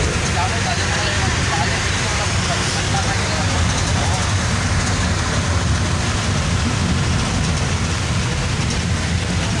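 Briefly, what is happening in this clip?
Steady rumble of a moving bus heard from inside the cabin: engine and road noise, with faint passenger voices in the background.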